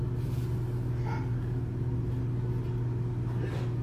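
Steady low background hum, with a few faint rustles of yarn and crocheted fabric being handled as a leaf is sewn on.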